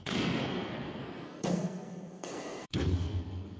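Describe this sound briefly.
Cricket ball impacts in an indoor net hall, from a bowling machine firing deliveries and balls striking bat, netting and floor. There are several sudden thuds, each with a long echoing tail.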